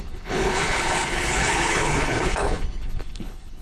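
Spring-loaded edge banding trimmer drawn along a plywood shelf edge, its cutting heads shaving off the overhanging iron-on edge banding: a steady scraping rasp for about two seconds, ending in a sharp click as it comes off the end.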